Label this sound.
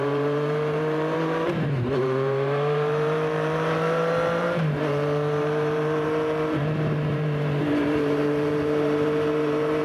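motorcycle engine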